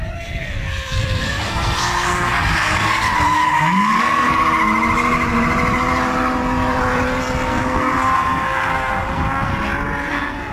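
Two drift cars sliding in tandem through a corner: high-revving engines whose pitch drops and climbs again several times with the throttle, over tyres squealing in a continuous skid. It is loudest in the middle.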